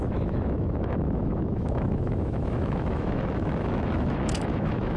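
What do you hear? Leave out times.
Strong wind rushing over the microphone on the deck of a tour boat under way, over the rumble of the boat and the water.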